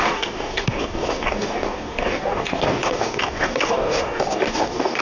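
Close-miked eating sounds: wet chewing and lip smacks, and a bare hand squelching curry-soaked rice on a plate, heard as a string of irregular sharp clicks that comes thickest about halfway through.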